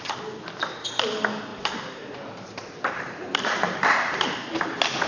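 Table tennis ball clicking off the paddles and the table in a rally, several sharp clicks a second at an uneven beat.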